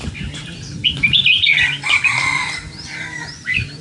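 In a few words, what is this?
songbird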